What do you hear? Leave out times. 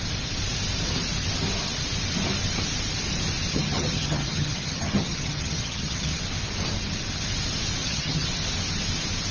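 A steady hiss of background noise.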